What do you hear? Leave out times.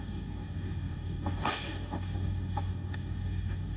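A slowpitch softball bat striking a pitched softball.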